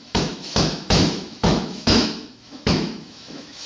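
Bare fists punching a freestanding Century punching bag set on a 110-pound weighted base. There are about six solid hits in quick succession over roughly three seconds, each a sharp thud with a short decay as the bag rocks back.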